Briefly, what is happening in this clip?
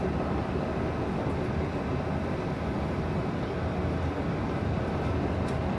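Yurikamome rubber-tyred driverless train running on its concrete guideway, heard from inside the front car: a steady rumble.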